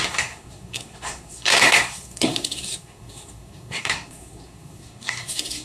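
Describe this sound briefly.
3D-printed plastic pulleys clattering as they are lifted out of a plastic tub and set down on a tabletop: a handful of light clicks and knocks.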